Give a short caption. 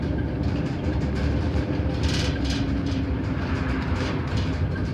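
Inside a NABI 31 LFW bus under way.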